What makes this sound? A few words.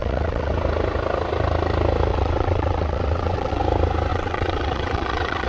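helicopter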